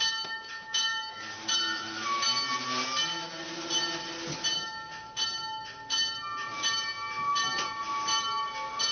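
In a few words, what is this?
locomotive bell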